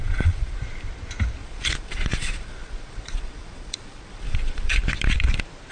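Handling noise: rubbing, knocks and scattered sharp clicks as hands work the motorcycle's dash controls and the camera shifts, ahead of a cold start. A dense run of loud clicks comes about four and a half to five and a half seconds in and is the loudest part. A faint steady whine follows near the end.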